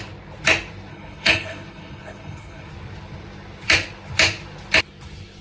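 Kitchen knife slicing button mushrooms on a wooden cutting board: six sharp chops, three in the first second and a half, then a pause, then three more about four to five seconds in.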